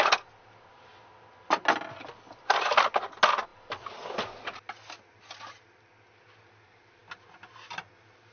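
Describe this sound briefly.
Kitchen clatter from cooking in a camper van's galley: a knife, a pan and utensils clinking, clanking and scraping on the stove and counter.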